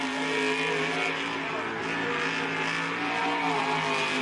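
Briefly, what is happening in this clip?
Racing jet sprint boat's engine running hard, its pitch rising and falling as the boat powers through and out of tight turns.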